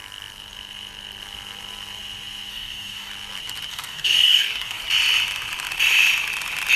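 A Lionel C&O model steam locomotive powering up and pulling away on three-rail track. A steady high motor whine and a low hum build as power comes up, then rhythmic hissing bursts about once a second begin as the engine gets moving.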